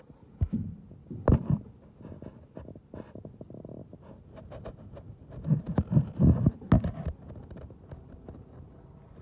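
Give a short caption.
Handling noise of a camera moved around inside the aluminium shell of a Cessna 150 horizontal stabilizer: low rubbing and scraping against the sheet metal.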